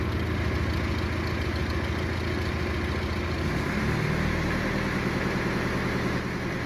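Mitsubishi 4D30 four-cylinder diesel engine idling steadily, freshly started after two years of standing, with help from preheated glow plugs. Its note shifts about three and a half seconds in, and a single sharp click sounds near the end.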